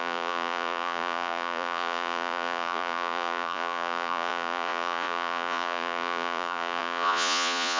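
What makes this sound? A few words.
chopping and frying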